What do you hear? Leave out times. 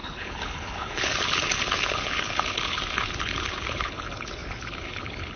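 Hot water trickling and pouring off a large perforated strainer of boiled rice as it is lifted out of the cooking pot.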